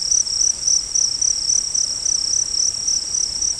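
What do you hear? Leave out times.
Crickets chirping: one high chirp pulses in an even, rapid rhythm.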